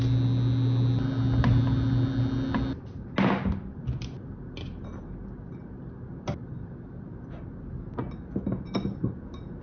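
Kitchen handling sounds: a knife cutting broccoli on a plastic cutting board over a steady hum that stops about two and a half seconds in. A loud ringing clink of a dish then comes, followed by light clicks and taps as food is put into a bowl and plates are set on the counter.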